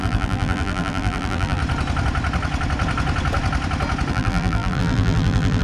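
Engine-driven water pump running steadily at constant speed, with a rapid, even firing pulse, pumping water out of a pond.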